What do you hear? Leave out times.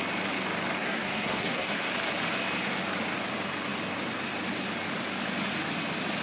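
Maryland State Police medevac helicopter running on the ground with its rotors turning: a steady, loud rush of rotor and turbine noise with a thin, steady high whine.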